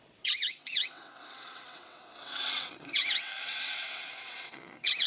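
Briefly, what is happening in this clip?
African grey parrots calling from inside a nest box.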